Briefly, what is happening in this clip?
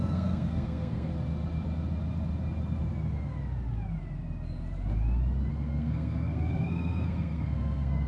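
SD300 wheel loader's diesel engine revving up and down over and over as it works.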